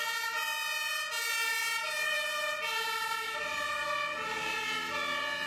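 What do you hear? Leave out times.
Two-tone sirens (Martinshorn) of several German fire engines sounding at once, each alternating between a high and a low note, the horns overlapping out of step as the convoy approaches. Road traffic runs underneath.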